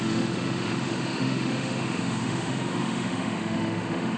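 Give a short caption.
Small petrol engine of a tracked remote-control mower running steadily as it tows a lawn sweeper over leaf-covered grass.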